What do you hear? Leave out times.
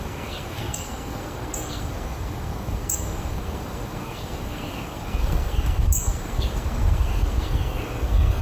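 Small songbirds chirping and calling, short high notes scattered through.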